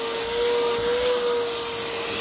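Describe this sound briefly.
Vacuum cleaner running at full speed with a steady whine, its hose nozzle sucking up grit and fine sand from a tile floor with scattered crackling.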